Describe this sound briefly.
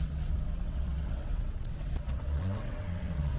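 Off-road vehicle's engine revving up and falling back several times as it tries to drive out of boggy ground where it is stuck.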